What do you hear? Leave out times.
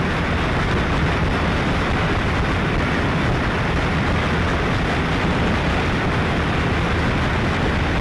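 Skeeter bass boat running across the lake, with loud, steady wind noise on the microphone and the outboard engine's drone underneath.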